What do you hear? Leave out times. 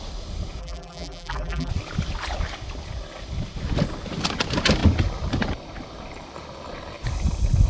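Low, uneven rumble of wind buffeting the microphone on the water.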